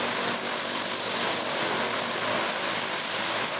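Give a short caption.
Four Allison T56 turboprop engines of a Lockheed C-130H Hercules running as it taxis past close by: a steady, loud propeller drone with a high-pitched turbine whine over it.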